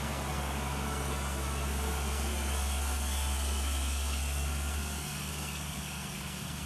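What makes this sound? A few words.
diesel locomotive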